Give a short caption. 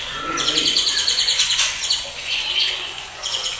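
Juvenile white-rumped shamas, about two months old, calling in bouts of rapid, high-pitched chattering notes. There are four bursts with short pauses between them.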